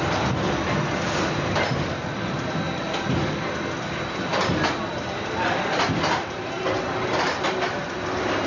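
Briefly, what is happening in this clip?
Twisted Cyclone roller coaster train running on its track: a steady rumble with scattered sharp clacks.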